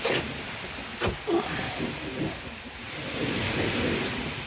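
Two sharp clicks about a second apart, then a soft rustle, from hands working the string trimmer's plastic spool head and nylon trimmer line.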